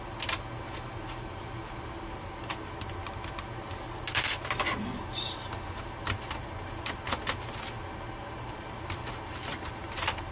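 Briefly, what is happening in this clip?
Small metal screws and a screwdriver clicking and tapping against the plastic bottom case of a Dell Inspiron N5110 laptop as the screws go back in. The taps are irregular.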